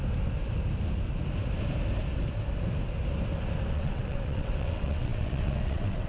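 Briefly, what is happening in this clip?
Airflow of a hang glider in flight rushing over the microphone in a steady buffeting.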